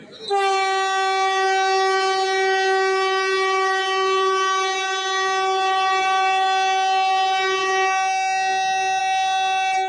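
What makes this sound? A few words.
train horn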